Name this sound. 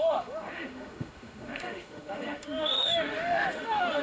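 whistle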